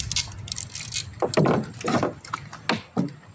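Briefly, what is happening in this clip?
Irregular clicks, knocks and small rattles of a freshly caught small fish being handled and unhooked in a wooden boat.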